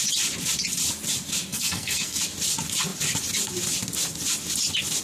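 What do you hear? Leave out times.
A hand stirring loose bird seed (millet and sunflower seeds) in a steel bowl, working capsule oil through it: a continuous dry rustle of grains with many small clicks and patters as handfuls are lifted and dropped back in.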